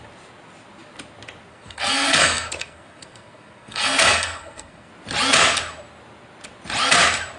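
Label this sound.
brad nailer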